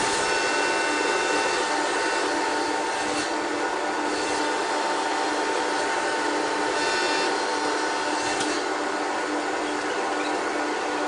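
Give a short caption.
Scragger-RS2 scragg sawmill running and sawing aspen logs.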